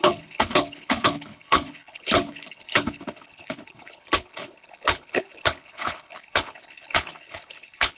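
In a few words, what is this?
machete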